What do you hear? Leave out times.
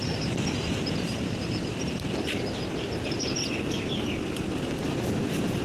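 Birds chirping.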